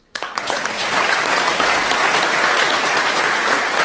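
Audience applauding, many hands clapping. It starts suddenly about a third of a second in and holds steady.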